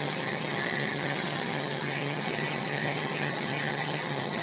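Black & Decker rotary tool running steadily at low speed, its coarse, about 60-grit sanding drum grinding down the molded rubber of a pistol grip. Not very loud.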